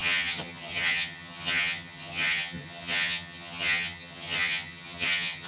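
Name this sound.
sawmill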